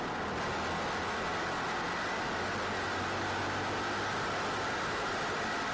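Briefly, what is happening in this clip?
602 cc race-car engine running hard under way on a dirt track, recorded on board from the cockpit. It is loud and steady throughout, with no shifts or breaks.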